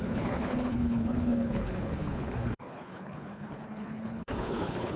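A city bus running, heard from inside: a steady engine hum under road noise. About three seconds in it cuts abruptly to street traffic noise, then cuts again a second and a half later.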